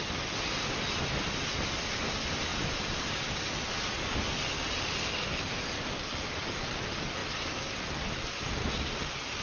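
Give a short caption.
Electric angle grinder running steadily, grinding on a steel mower deck, with a constant high whine.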